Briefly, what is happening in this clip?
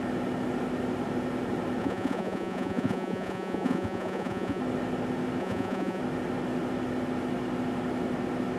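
A 1978 GE Dual Wave microwave oven runs with a steady hum.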